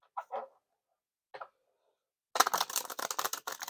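A deck of tarot cards being shuffled by hand: a few soft taps of cards, then, from about halfway in, a dense run of rapid card flicks lasting about a second and a half.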